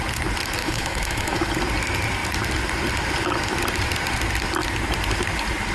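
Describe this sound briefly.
Airflow rushing over a pole-mounted camera's microphone during a paraglider flight: a steady wind noise with scattered irregular clicks and taps.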